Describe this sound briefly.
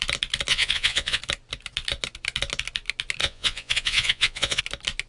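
Fast, continuous typing on a Monsgeek M1 mechanical keyboard with Gazzew U4T tactile switches in an FR4 plate and Akko ASA-profile keycaps. The case has had a force break mod, with the tape removed and the foam left in. The keystrokes run densely, with a couple of brief pauses.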